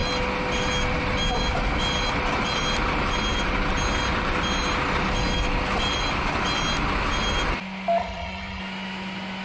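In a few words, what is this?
reversing alarm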